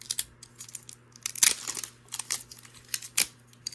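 A small mystery-mini package being torn open and crinkled by hand: irregular crackles and clicks of thin wrapping, loudest a little over one and a half seconds in.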